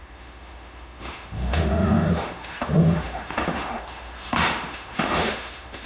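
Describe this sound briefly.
Great Dane vocalizing in play to get a cat to join in.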